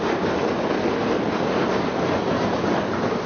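Members of the house thumping their desks in applause, a dense steady clatter that rises right after the punchline and holds through the pause.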